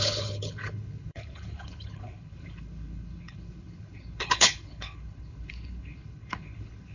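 A metal lid set down on a large metal stockpot, making a few quick metallic clanks about four and a half seconds in. Before that, liquid splashes in the pot near the start.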